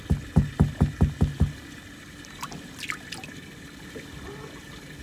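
A quick, even run of hollow knocks, about four or five a second, stopping about one and a half seconds in, then faint water trickling and lapping.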